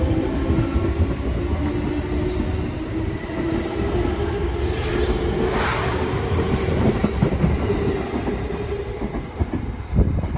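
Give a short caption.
JR 205 series electric commuter train pulling away from a station, its motor-car whine rising steadily in pitch as it gathers speed over a rumbling of wheels on rail.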